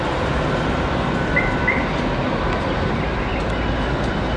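Steady low rumble of railway and city background noise beside the tracks, with two short high chirps a moment apart about one and a half seconds in.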